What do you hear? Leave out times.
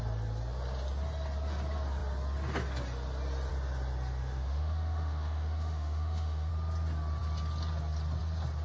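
Bobcat 743 skid steer's engine running steadily at working revs.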